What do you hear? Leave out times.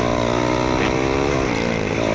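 KTM 500 EXC-F dirt bike's single-cylinder four-stroke engine under way, its pitch rising and falling again and again as the throttle is opened and closed.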